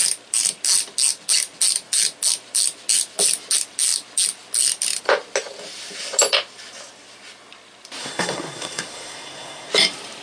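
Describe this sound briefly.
Ratchet screwdriver with a hex bit unscrewing the screws of a Makita 1800 electric planer's aluminium housing.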